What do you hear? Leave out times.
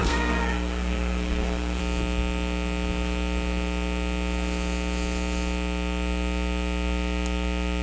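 Steady electrical mains hum from the sound system.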